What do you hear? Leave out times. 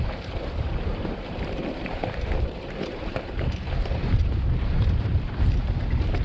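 Wind buffeting the bike-mounted camera's microphone over the crunch of mountain bike tyres rolling on a gravel track, with scattered small clicks and rattles from the bike.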